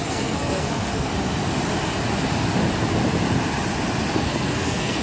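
Steady roar of fast river rapids and the waterfall at Niagara Falls, with wind buffeting the microphone.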